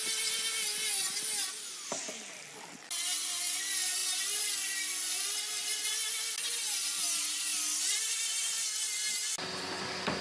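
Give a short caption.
Handheld angle grinder with a sanding disc sanding a solid wooden tabletop.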